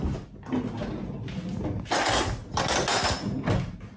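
A kitchen utensil stirring and scraping partly melted butter around a bowl, in several short scraping strokes.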